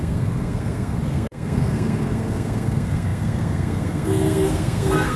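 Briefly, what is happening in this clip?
Road traffic in a jam: a steady rumble of idling and slowly moving engines.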